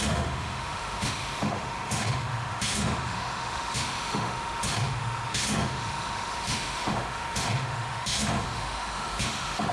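Automatic liquid bag filling and packing machine running: its pneumatic cylinders and valves stroke with short clacks and puffs of air hiss, about once or twice a second, over a steady hum.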